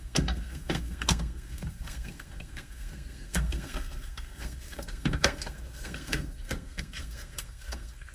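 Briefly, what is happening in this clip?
Irregular clicks, taps and rattles of electrical wires and connectors being handled against the sheet-metal control panel of an air handler, over a low steady rumble.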